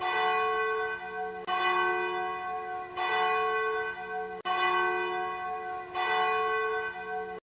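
A church bell tolling, one stroke about every one and a half seconds, each ringing on until the next. It cuts off suddenly about seven and a half seconds in.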